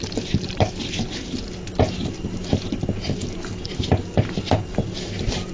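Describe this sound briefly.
Wooden masher mashing thick, well-cooked chicken haleem in a pressure-cooker pot.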